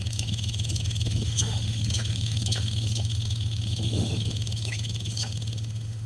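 Sharp-tailed grouse calling: many short high chirps and clucks over a steady, buzzy high rattle, with a few lower calls about halfway through. A steady low hum runs underneath.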